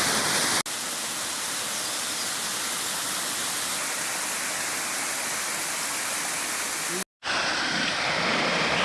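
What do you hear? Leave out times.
Rushing water of river rapids, a steady loud hiss broken by sudden cuts a few times.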